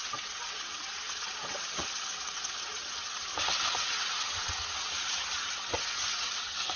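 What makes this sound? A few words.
frying garlic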